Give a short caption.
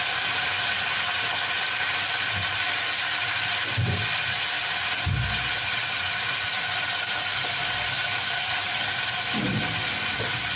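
Fried onions and ginger-garlic paste sizzling steadily in hot oil in a metal pot, with a few dull low thumps.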